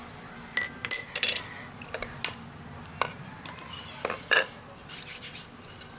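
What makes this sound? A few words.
hammer and knife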